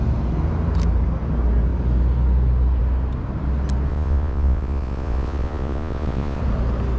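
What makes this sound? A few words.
traffic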